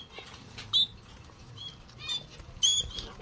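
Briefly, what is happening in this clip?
Two canaries begging to be hand-fed: rapid, high-pitched chirping calls throughout, with several louder bursts of wing fluttering.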